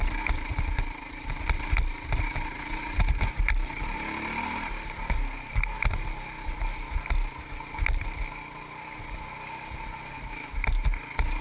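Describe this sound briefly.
Honda CRF450X single-cylinder four-stroke dirt bike engine running and revving up and down while ridden over a rough dirt trail. It is heard from a helmet-mounted camera, with heavy wind buffeting on the microphone and frequent knocks from bumps.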